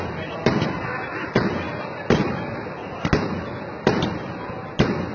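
Aerial firework shells bursting in steady succession: about seven sharp bangs, roughly one a second, each trailing off in a rolling echo.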